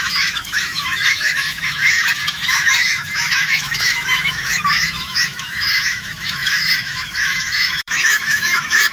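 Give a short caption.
A large flock of helmeted guineafowl calling all at once: a dense, unbroken chorus of many short, overlapping calls.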